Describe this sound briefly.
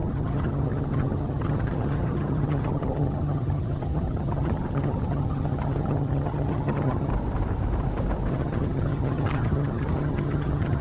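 A car driving along: a steady low rumble of road and wind noise.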